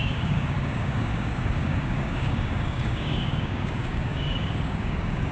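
Road traffic: a steady noise of passing cars and motorbikes, with a few short high-pitched tones over it.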